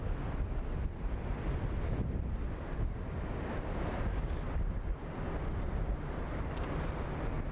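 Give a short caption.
Fast river rapids rushing steadily, with wind buffeting the microphone.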